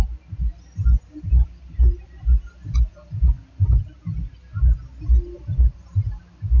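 Low rhythmic thumping, about two beats a second, steady and even.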